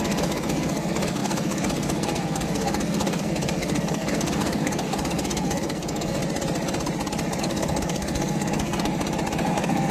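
Small diesel engine of a water pump running steadily, with a fast, even beat.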